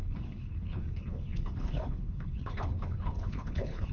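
Steady low rumble of wind on the microphone aboard a small aluminium boat, with faint light ticks and splashes of water against the hull.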